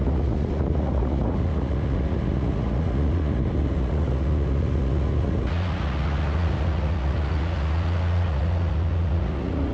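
Outboard motor running steadily at speed as a small boat moves under way, with wind on the microphone and water rushing past the hull. About halfway through the hiss turns brighter.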